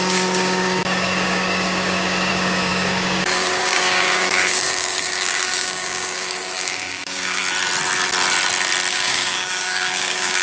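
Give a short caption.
A combination jointer/thickness planer is running, its cutterhead planing wooden boards as they feed through. The cut makes a dense, noisy sound over a steady motor hum.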